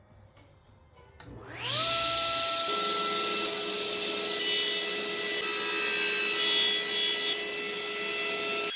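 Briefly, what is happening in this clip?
Power saws running in a wood shop.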